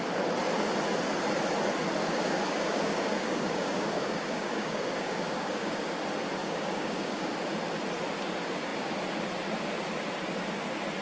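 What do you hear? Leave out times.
Steady rush of water jetting from an outlet valve at the base of a dam and crashing onto the rocks below.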